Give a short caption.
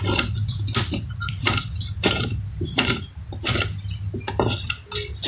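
Irregular light metal clicks and taps as a Husqvarna 150BT backpack blower's muffler, gasket and mounting bolts are handled and fitted against the engine by hand, over a faint steady low hum.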